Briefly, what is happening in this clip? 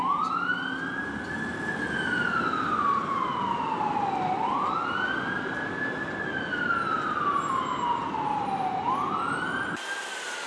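Fire ladder truck's siren wailing.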